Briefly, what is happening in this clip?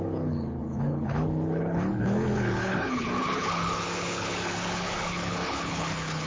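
Car engine revving, its pitch dipping and climbing.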